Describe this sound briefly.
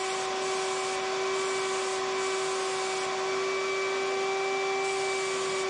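A spray gun's motor-driven air supply running steadily with a constant hum. The gun hisses on and off in short passes as dye is sprayed onto a guitar body.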